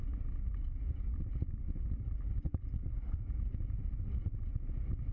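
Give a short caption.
Jeep Wrangler driving at highway speed: a steady low rumble of engine, tyres and wind noise that holds even throughout.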